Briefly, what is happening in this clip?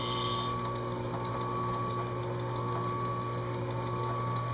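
Drill press's DC motor running steadily, spinning an abrasive plug that engine-turns a metal dash insert. A higher grinding hiss comes and goes several times over the steady hum as the plug is pressed to the metal and lifted.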